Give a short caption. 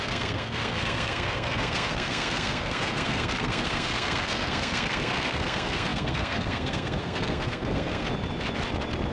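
Wind rushing over an action camera's microphone on a motorcycle at road speed.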